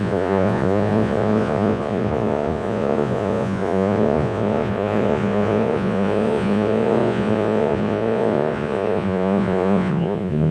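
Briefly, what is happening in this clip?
Car doing a burnout: engine held at high revs while the rear tyres spin and squeal.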